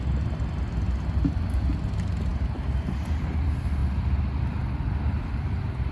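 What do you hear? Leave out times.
Diaphragm pump running steadily, a continuous low hum, as it draws new power steering fluid out of the bottle through a clear hose.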